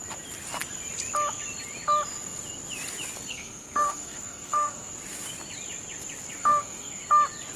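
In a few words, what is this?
bird call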